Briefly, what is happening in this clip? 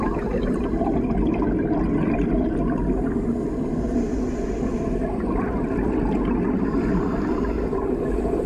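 Steady, muffled low rumble of water heard through an underwater microphone.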